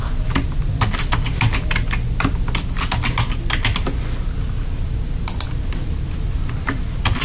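Typing on a computer keyboard: irregular key clicks in short runs, with brief pauses between runs.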